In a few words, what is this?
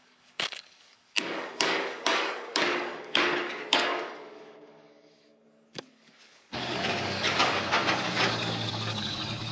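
cordless drill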